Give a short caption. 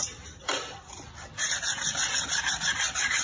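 A cleaver blade is rubbed back and forth on a wet whetstone in rapid, even strokes.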